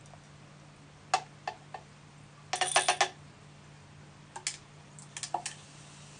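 Small hard pellets dropped into a water-filled glass tank, a string of sharp clicks and clinks against the glass, with a brief rattle about two and a half seconds in. A faint steady low hum runs underneath.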